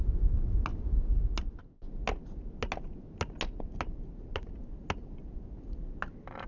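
Rough stones knocking sharply against one another as they are wedged around the foot of an upright bamboo pole: a dozen or so irregular clacks, about two a second, from about one and a half seconds in. A low rumble comes first.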